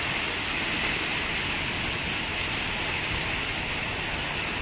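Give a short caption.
Steady rush of ocean surf and wind, even throughout with no distinct events.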